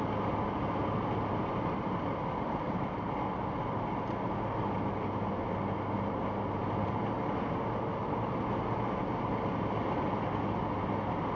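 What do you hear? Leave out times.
Car cabin noise at motorway speed, as picked up by a dashcam: steady road and engine drone with a low hum.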